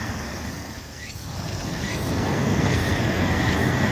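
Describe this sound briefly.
Tōkaidō Shinkansen bullet train passing along a distant viaduct.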